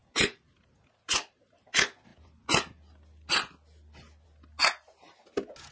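Ryobi cordless brad nailer firing six times, roughly a shot every second, driving brads into the drawer box, followed by two lighter knocks near the end.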